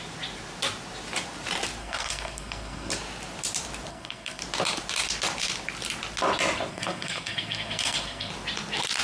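Small plastic parts bags crinkling and rustling as they are handled and opened, with scattered short clicks and crackles. The loudest crackles come a little under six and a half seconds in and again near the end.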